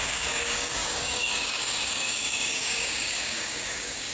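Steady street noise of a busy downtown shopping street: a continuous hiss and rumble with no distinct events.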